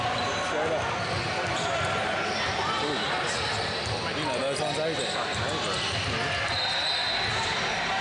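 A basketball bouncing on the hardwood court floor around the free-throw line, over constant chatter from spectators and players.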